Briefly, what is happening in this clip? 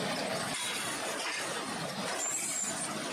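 Small square baler and Bale Baron bale accumulator working in hay: a steady mechanical clatter and rattle, with a couple of brief high squeals.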